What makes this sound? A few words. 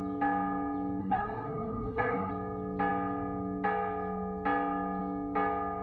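church bell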